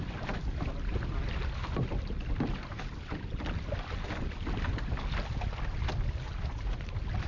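Outrigger canoe crew paddling: repeated paddle splashes and water sloshing against the hull, over a steady rumble of wind buffeting the microphone.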